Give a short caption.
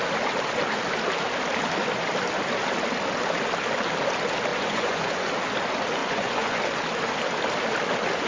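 River water flowing, a steady, unbroken sound of running water.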